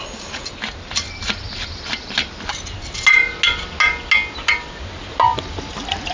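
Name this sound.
water pouring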